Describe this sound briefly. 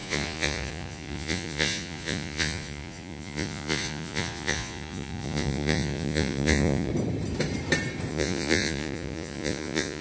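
A freight train of empty tank cars rolling past, its steel wheels clicking rhythmically over the rail joints over a low rumble, with the empty cars clanking.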